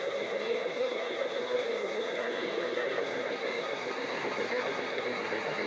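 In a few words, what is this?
engine sound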